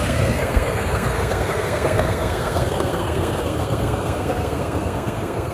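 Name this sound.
stream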